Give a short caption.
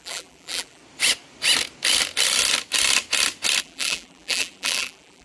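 Cordless drill driving screws through the weta box's bracket into the tree trunk, run in about a dozen short bursts.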